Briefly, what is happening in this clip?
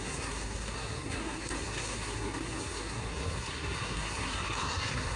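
CLAAS Mega 204 combine harvester running steadily while harvesting dry feed corn, a continuous engine drone mixed with the noise of its machinery.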